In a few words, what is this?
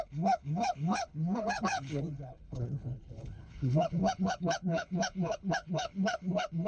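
goose call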